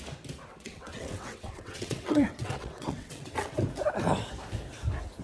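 Huskies whining and vocalizing in excitement at greeting their returning owner: several short calls that bend in pitch, amid scattered knocks and rustling.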